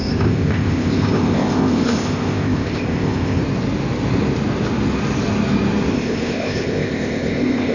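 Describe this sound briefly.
Street traffic: cars and motorcycles running and passing, a steady low engine rumble.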